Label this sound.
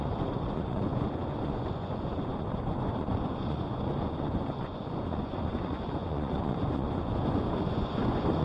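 wind noise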